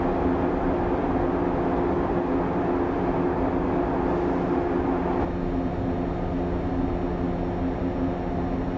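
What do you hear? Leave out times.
Steady running hum of a Shinano Railway 115-series electric train.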